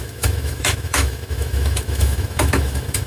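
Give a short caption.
Plastic snap clips of a Dell Inspiron 17 5767 laptop's bottom case clicking loose as the case is pried off the palm rest by hand. The clicks come at irregular intervals, a few of them much louder, over a low rumble.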